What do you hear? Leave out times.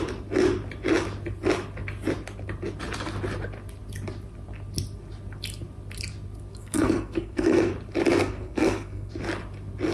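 Close-up crunching and chewing of thick, fry-shaped potato chips.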